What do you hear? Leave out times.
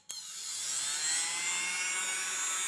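RS775 DC motor with a grinder head and cutting disc, fed from a 3S lithium battery pack through a DC speed controller. After two sharp clicks as the power lead is clipped on, it spins up.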